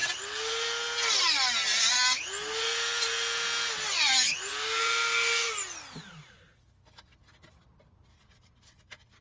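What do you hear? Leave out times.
Dremel rotary tool with a cut-off wheel cutting through a plastic droid head held in a vise.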